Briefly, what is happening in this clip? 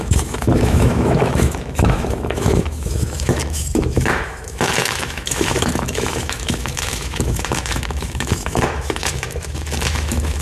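Fresh Picsil gym chalk blocks being squeezed and crushed by hand into loose powder: a dense run of crisp crunches and snaps.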